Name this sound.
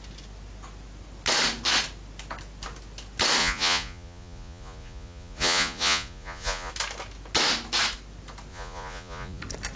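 airsoft pistol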